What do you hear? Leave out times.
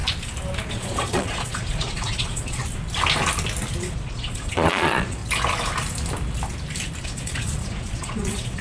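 Tap water running and splashing into a basin as passion fruit are rubbed and rinsed by hand.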